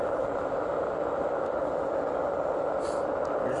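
An MFJ-9420 20-meter SSB transceiver receiving through its speaker: a steady, muffled hiss of band noise with the garbled sideband voices of an on-air net in it.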